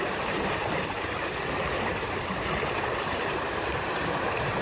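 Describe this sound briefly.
Swift, swollen river rushing past the bank: a steady wash of flowing water.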